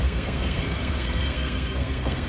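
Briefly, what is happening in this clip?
CSX freight train cars, boxcars and tall open-top hoppers, rolling past close by: a steady, loud wheel-and-rail rumble with clattering over the rail joints.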